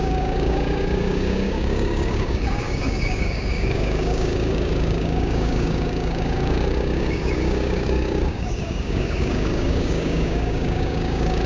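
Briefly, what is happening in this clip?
Go-kart engine running hard at close range. Its pitch climbs as the kart accelerates out of each corner and falls back when the driver lifts off, over and over on each lap section.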